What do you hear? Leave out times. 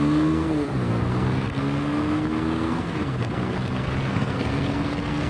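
Loncin GP 165's 165 cc oil-cooled single-cylinder engine accelerating hard through the gears under way.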